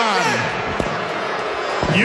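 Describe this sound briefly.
A man talking into a handheld microphone over an arena's PA.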